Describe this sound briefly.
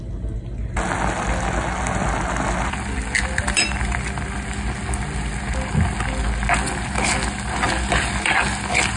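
Rice and egg porridge sizzling in a pot on a portable gas burner while a silicone spatula stirs it, scraping and knocking against the pot with sharp clicks.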